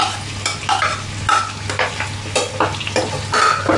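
A metal spoon clinking and scraping against a plate and a frying pan as chopped garlic is tipped into frying chicken and stirred: about a dozen sharp clinks, some ringing briefly, over a faint sizzle.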